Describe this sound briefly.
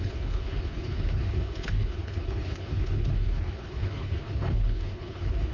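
A plastic gauge-cluster hood being fitted and pressed into place on a Honda CRX dashboard: scattered clicks and knocks of the plastic over a continuous low rumble.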